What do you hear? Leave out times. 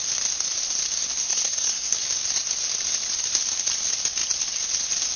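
Small waterfall trickling and splashing over stacked stone into a garden pond: a steady, even hiss of falling water.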